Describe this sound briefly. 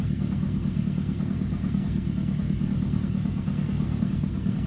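An engine running steadily, a low even rumble with a constant hum.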